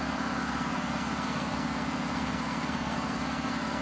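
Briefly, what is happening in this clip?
Antique fire truck's engine running steadily at pumping speed, driving its fire pump to draft water from a pond and feed a monitor nozzle.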